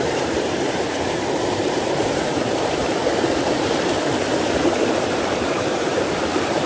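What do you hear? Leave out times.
Shallow rocky stream rushing and splashing over boulders and stones close by, a loud, steady rush of water.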